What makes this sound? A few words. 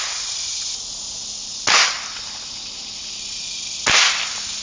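rifle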